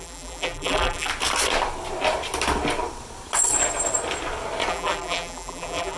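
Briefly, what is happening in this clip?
Plastic balls and kittens' paws knocking and clicking against a Catit Senses Super Roller Circuit plastic ball track: scattered light clicks, knocks and rattles.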